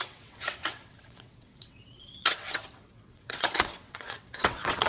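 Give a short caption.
Irregular soft clicks and smacks with some rustling, from a capuchin monkey cuddling and grooming another capuchin on a bed.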